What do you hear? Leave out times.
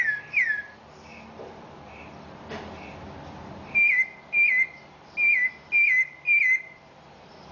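Rufous-bellied thrush singing: short phrases of clear, whistled, down-slurred notes, three or four in quick succession.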